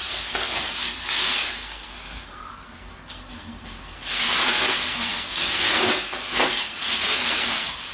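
Black plastic bin bag rustling and crinkling as rubbish is pushed into it, in irregular bursts that grow louder about halfway through.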